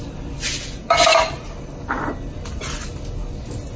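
A short metallic clink of kitchenware about a second in, ringing briefly, with a few fainter knocks before and after it.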